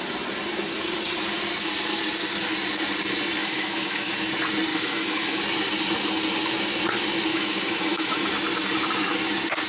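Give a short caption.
Kitchen sounds.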